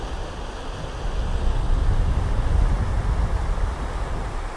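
Wind buffeting the microphone: a steady low rumble with no engine or voice in it, swelling a little after about a second.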